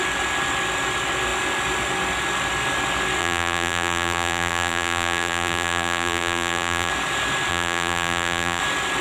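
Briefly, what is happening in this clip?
Steady low whirring hum and hiss with a thin, steady high tone.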